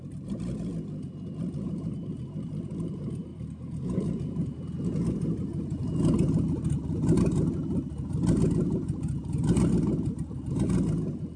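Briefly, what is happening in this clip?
A 2007 Corvette's 6.0 L LS2 V8, out of the car and run on a test stand, idling steadily.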